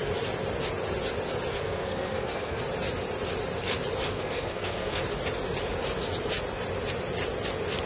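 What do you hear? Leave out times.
Bristle paintbrush sweeping loose printing powder off a powder-bed 3D print: a dry, scratchy rubbing broken by many small ticks, over a steady background hiss.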